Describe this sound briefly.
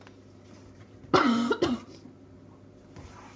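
A boy coughing and gagging at the taste of a mouthful of salt.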